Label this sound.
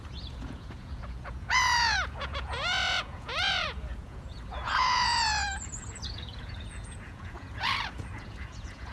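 water bird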